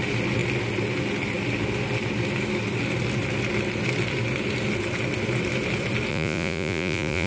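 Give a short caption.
Pasta with onion and capsicum sizzling as it stir-fries in a non-stick pan, with a steel spatula stirring and scraping through it over a steady background hum.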